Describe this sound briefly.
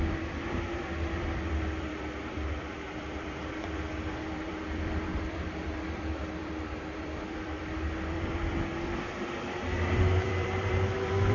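An engine running steadily, a drone that rises slowly in pitch, with a low rumble under it.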